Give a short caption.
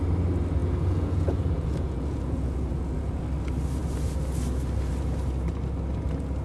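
Steady low drone of a car's engine and tyres on the road, heard from inside the cabin.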